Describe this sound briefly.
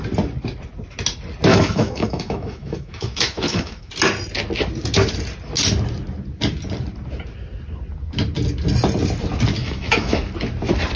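Irregular sharp mechanical clicks from a steel cable pull-test rig as the load on a 5 mm stainless steel railing cable is raised.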